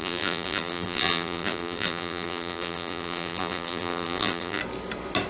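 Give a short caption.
Kitchen knife carving a crispy-skinned roast duck on a ceramic plate: scattered small clicks and taps as the blade cuts the skin and touches the plate.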